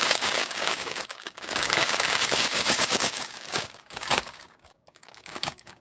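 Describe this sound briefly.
Sheets of dry roasted seaweed (gim) crushed and crumbled by hand.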